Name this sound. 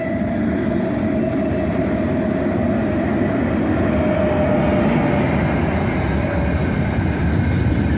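freight train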